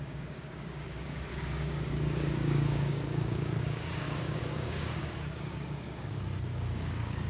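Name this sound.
birds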